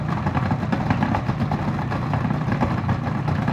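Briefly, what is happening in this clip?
Breville Sous Chef 16 Peel & Dice food processor running with golden beets tumbling against its peeling disc, a dense steady motor-and-rattle noise.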